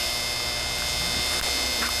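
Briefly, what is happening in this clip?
Steady electrical hum in the recording.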